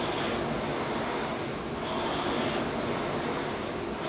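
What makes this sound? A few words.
rowing machine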